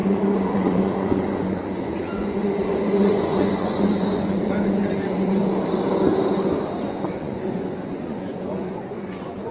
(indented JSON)
{
  "title": "Gent, België - Old center of Ghent",
  "date": "2019-02-16 17:00:00",
  "description": "Very festive atmosphere, from Korenmarkt, Grasbrug and Korenlei. Near Graslei, many people are seated along the canal and for a short while, one could consider that they practice the Danish hygge. Making our way along these cobblestones docks, we can understand the underestimate we feel towards Wallonia.\nsubsection from 0:00 à 9:00 Veldstraat, the main commercial street in Ghent. During an uninterrupted parade of trams, everyone makes their way through in a dense atmosphere. From 9:00 à 12:00 Girl scouts playing on Klein Turkije. From 12:00 à 19:12 A very festive atmosphere in the tourist heart of Ghent, from Korenmarkt to Groentenmarkt, Vleeshuisbrug and Gravensteen. Seller of cuberdons shouting and joking with everybody, hilarious customers, and constantly, trams having great difficulties to manage the curve. This is the representative atmosphere of Ghent, noisy, festive and welcoming. Note : it’s a pleasure to hear only dutch speaking people. In Brugge it was uncommon !",
  "latitude": "51.05",
  "longitude": "3.72",
  "altitude": "8",
  "timezone": "Europe/Brussels"
}